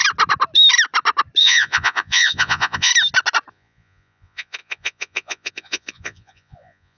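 Grey francolin calling: a loud run of harsh repeated notes for about three and a half seconds, then after a short pause a quicker series of quieter clicking notes, about seven a second.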